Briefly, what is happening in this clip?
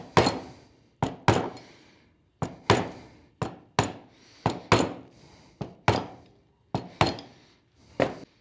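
Wood chisel driven into a board by mallet blows, chopping away wood to level a layer down to a marked line.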